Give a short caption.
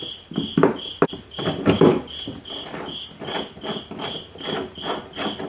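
Channel-lock pliers clicking and scraping on the key switch nut in a plastic tractor dash as it is loosened.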